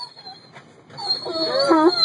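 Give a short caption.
A short knock.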